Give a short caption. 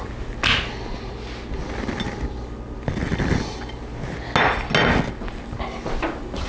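A ceramic pie dish and a metal spatula knocking and scraping on a tiled countertop: scattered sharp clacks.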